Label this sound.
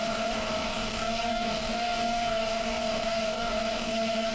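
drone motors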